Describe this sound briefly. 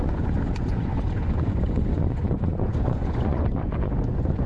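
Wind buffeting the microphone of a handlebar-mounted action camera on a moving mountain bike: a steady low rush, with a few faint ticks from the bike on the dirt trail.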